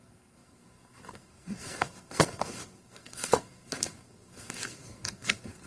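Plastic toy packaging and clear plastic bags crinkling and rustling as they are handled, in a run of short, sharp crackles and clicks that starts about one and a half seconds in.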